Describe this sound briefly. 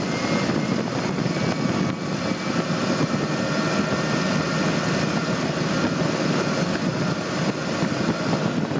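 Tractor engine running steadily while the tractor drives along, heard from the operator's seat.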